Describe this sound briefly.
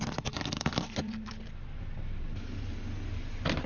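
Car tyre rolling over and crushing small plastic objects, with sharp cracks and crackling.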